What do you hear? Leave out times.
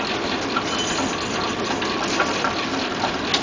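Circular sawmill's engine running steadily without cutting, with scattered sharp knocks of wood on wood as the log is blocked on the carriage with a 2x4.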